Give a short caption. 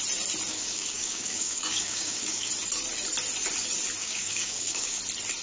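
Potato chunks sizzling steadily in hot oil in a metal kadai, with a few faint scrapes and taps of a metal spatula as they are stirred.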